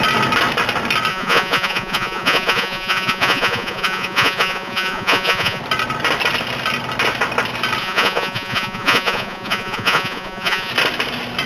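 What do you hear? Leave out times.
Powered M5 delinking machine running, stripping .50 BMG cartridges from their metal link belt.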